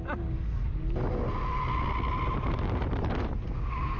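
Car tyres squealing under hard cornering at the limit of grip, over the engine's low drone, heard from inside the cabin. The squeal starts about a second in, holds for about two and a half seconds, breaks off, then comes back near the end.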